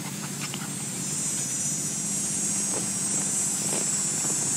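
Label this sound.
puppy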